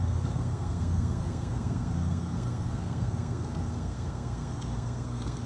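Steady outdoor background noise: an even low rumble with a faint high hiss and no distinct event.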